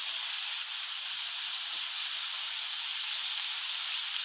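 Thick shrimp curry with green beans, potato and baby corn sizzling in the pan over the heat: a steady, even hiss.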